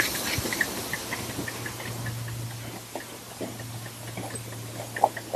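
Small 5-inch gauge live steam locomotive running towards the listener: a faint, quick rhythmic ticking, about four or five a second, that fades in the middle and comes back stronger near the end, over a steady low hum.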